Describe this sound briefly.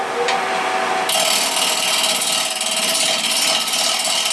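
Wood lathe running with a steady hum while a turning gouge cuts into a spinning yellow birch bowl blank.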